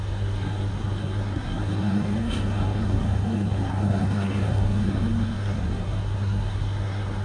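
Road traffic: a vehicle passes on the road, swelling in the middle and fading near the end, over a steady low hum.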